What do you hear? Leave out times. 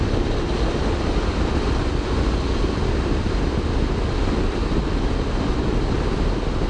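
Motorcycle running at road speed with heavy wind rush on the helmet-mounted microphone.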